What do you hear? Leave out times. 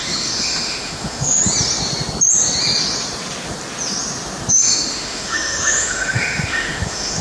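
Wild birds chirping and calling over a steady outdoor hiss.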